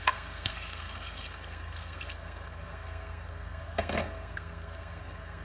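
Water poured into a stainless-steel pot for about two seconds, then stopping; about four seconds in, a single knock of wooden chopsticks against the pot as the contents are stirred. A steady low hum sits underneath.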